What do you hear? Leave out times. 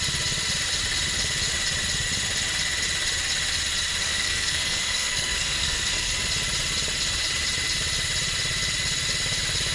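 MH-60 Jayhawk helicopter heard from inside its cabin with the door open: steady rotor and twin turboshaft engine noise with a constant high whine.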